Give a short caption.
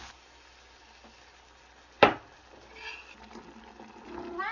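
Food sizzling and frying in a stainless-steel pot.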